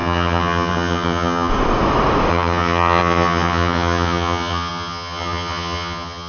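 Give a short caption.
Small ocean waves breaking and washing up a sand beach, the surf swelling and fading as each wave comes in.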